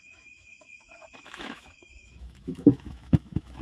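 Night insects, crickets, chirring steadily, with a brief rustle about one and a half seconds in. The chirring stops abruptly about two and a half seconds in, and a few sharp knocks and clunks follow.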